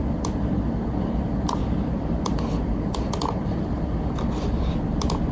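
About ten light, irregularly spaced clicks of someone working at a laptop computer, over a low steady background hum.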